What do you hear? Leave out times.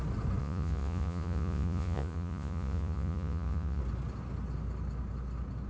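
Tour boat's engine running steadily as a loud low rumble.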